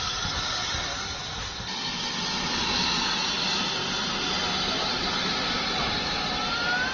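Spitfire's piston engine droning steadily during a flyby.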